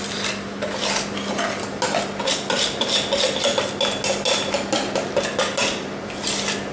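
Metal wire whisk scraping and tapping against the inside of a glass mixing bowl as batter is pushed out of it: a run of light clinks, sparse at first and quick from about two seconds in.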